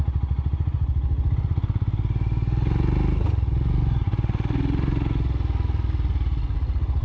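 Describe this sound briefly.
Royal Enfield Scram 411's single-cylinder engine running steadily while the bike is ridden over grass, heard from the handlebars, with no big revs.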